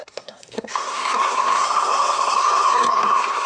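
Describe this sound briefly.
Radio-controlled dump truck driving over dirt: a steady high electric-motor and gear whine with scattered clicks and crackles from the wheels on loose soil.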